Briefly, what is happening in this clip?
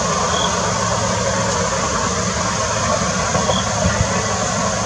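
Steady outdoor background hum.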